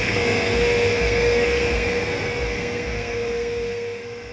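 Heavy machinery running: a steady engine hum with a constant whine over it. It fades out near the end.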